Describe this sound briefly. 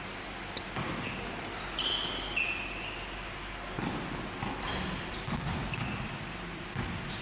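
Basketball game sounds on an indoor hardwood court: a ball bouncing.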